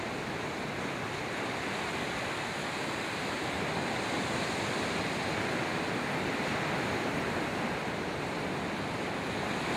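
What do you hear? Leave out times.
Ocean surf: small waves breaking and washing in a steady rush that swells a little louder now and then.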